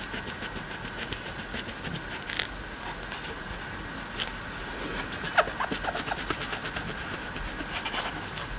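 Cloth wiping and rubbing over a laptop motherboard, with many small clicks and a few sharper ticks from handling the board, over a faint steady high-pitched whine.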